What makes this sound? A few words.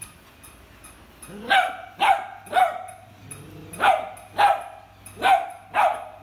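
dog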